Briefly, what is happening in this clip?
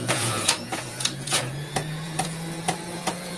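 A centrifugal juicer's motor switches on and runs with a steady whir and hiss while pineapple is pushed down the chute, with many sharp clicks and knocks as the pieces hit the spinning cutter.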